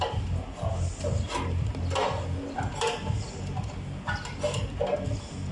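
Cascade 003 straight-cut hand snips cutting thin sheet steel, a short crisp crunch with each squeeze of the handles, coming irregularly about once or twice a second, over a steady low hum.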